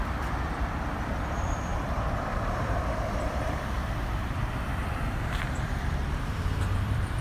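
Steady background rumble of road traffic, with no distinct single event.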